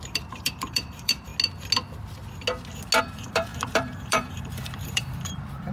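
Screw-type brake caliper piston compression tool being unscrewed and taken off a rear brake caliper once the piston is fully compressed. About a dozen irregular sharp metal clicks and clinks, some with a short ring, grow loudest around three to four seconds in and then die away.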